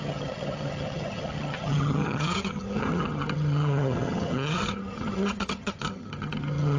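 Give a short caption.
2016 Jaguar F-Type's supercharged 3.0-litre V6 idling with its active exhaust valves open.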